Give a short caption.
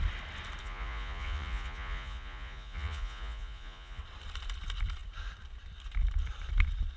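Mountain bike descending fast on a rough trail: wind buffets the onboard camera's microphone with a low rumble, over a steady hiss of tyres on the ground and frequent rattles and knocks from the bike.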